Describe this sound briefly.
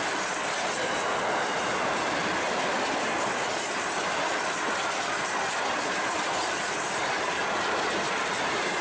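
Freight train wagons rolling steadily past: steel wheels running on the rails with a continuous loud rumble and clatter, with a faint high wheel squeal over it.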